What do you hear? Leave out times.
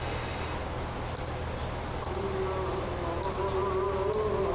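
Computer mouse button clicking, a dozen or so short sharp clicks spread through, many in quick pairs, over quiet room noise.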